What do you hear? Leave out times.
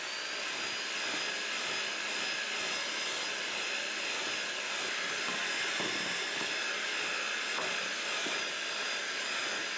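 A few light knocks.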